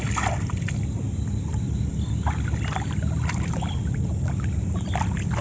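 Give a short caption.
Shallow paddy-field water splashing and sloshing in irregular short bursts as a hand sweeps and scoops through it, over a steady low rumble.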